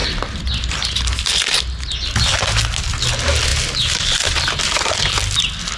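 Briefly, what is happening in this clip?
Clear plastic protective wrapping being pulled and torn off a new mountain bike's frame and fork, crinkling and crackling with many sharp little snaps.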